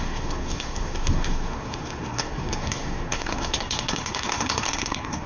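A small yeast packet being emptied over a steel mixer bowl of flour: a quick run of light ticks and crinkles, lasting about two seconds, past the middle.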